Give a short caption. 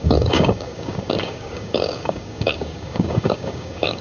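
Scattered light clicks, knocks and rustles from someone moving about close to the microphone.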